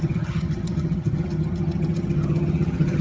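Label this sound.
motorcycle engine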